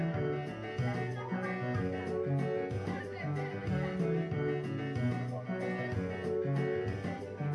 London, Holloway Road, pub, karaoke, recorded with Nokia E72
Greater London, UK, 2 June 2011